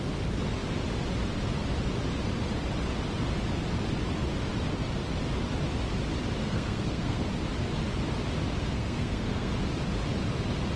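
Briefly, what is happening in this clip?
Steady rushing of a waterfall, loud and even.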